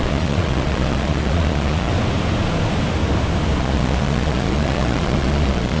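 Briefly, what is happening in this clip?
Waterfall close by, a loud, steady rush of falling water.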